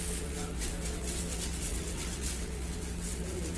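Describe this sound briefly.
Steady low hum of a room air conditioner, with faint, irregular soft rubbing of a cloth on a knee being massaged.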